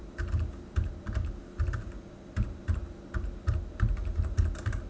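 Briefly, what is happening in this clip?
Typing on a computer keyboard.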